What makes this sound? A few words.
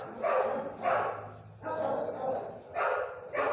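dog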